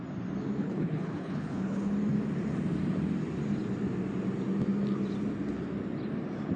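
2016 Nova Bus LFSe electric bus standing at a stop, running with a steady low hum and a faint high whine that slowly rises and then falls. A couple of light knocks come near the end.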